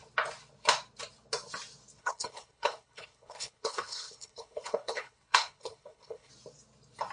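A hand squishing and mixing a wet coconut-cake mixture of grated coconut and flour in a stainless steel bowl: irregular wet squelches with knocks and clatter against the metal bowl.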